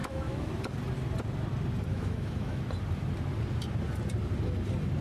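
Steady low rumble of a motor vehicle's engine running close by, with a few light clicks over it.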